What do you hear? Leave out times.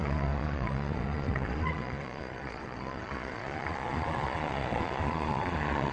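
Steady urban background rumble, a dense low hum of distant city and waterfront activity.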